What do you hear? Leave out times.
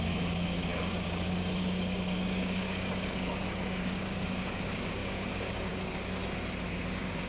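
Diesel engine of heavy earthmoving machinery running steadily, a low hum that slowly fades over the span, with a few faint knocks from the work.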